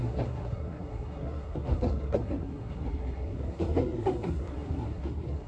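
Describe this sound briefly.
Interior of a moving electric train car: a steady low rumble from the running gear.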